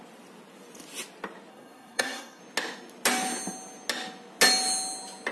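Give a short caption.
Hammer blows on a steel rod used as a drift, knocking the old pivot pin out of an LML Vespa's front suspension hub.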